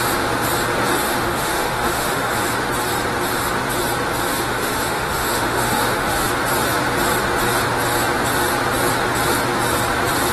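Aerosol spray-paint can spraying, a soft hiss that pulses about three times a second as it is applied in quick passes for a final coat.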